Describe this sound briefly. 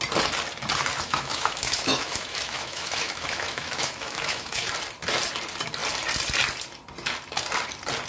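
Clam shells clattering against each other and the pan as a spatula stirs them in simmering broth.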